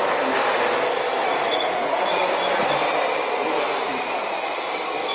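Radio-controlled model wheel loader running as it crawls over loose dirt: a steady mechanical whirring of its drive and hydraulics, gradually getting quieter.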